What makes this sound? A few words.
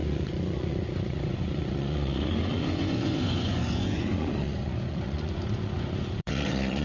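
quad bike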